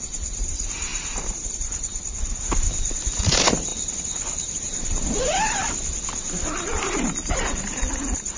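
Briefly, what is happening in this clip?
Crickets chirring in a steady, high, unbroken drone. Scattered faint knocks and rustles sound over it.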